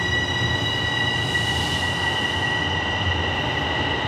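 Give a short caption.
TTC Line 4 subway trains running through a station, a continuous low rumble.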